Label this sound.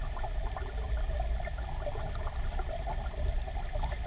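stream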